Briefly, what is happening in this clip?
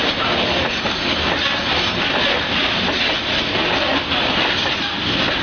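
Freight train of Talbot-type self-discharging hopper wagons rolling past at close range: a steady, loud rumble of steel wheels on the rails, with faint clicks as the wheels cross rail joints.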